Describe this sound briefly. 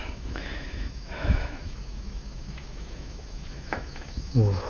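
Steady high-pitched chorus of crickets, with a few irregular scuffs and rustles close by.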